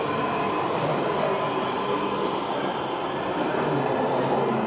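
A 1:43-scale model railcar running on the layout's track, with a steady whirring running noise and a faint high whine.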